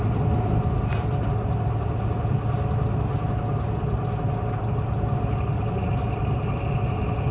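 City bus engine running steadily: a low drone with a faint steady whine above it, and a light click about half a second in.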